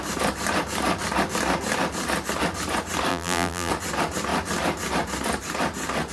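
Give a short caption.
Hand-pull cord food chopper being yanked over and over, its spinning blades mincing vegetables inside the plastic bowl.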